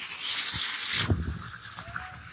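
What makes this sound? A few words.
rain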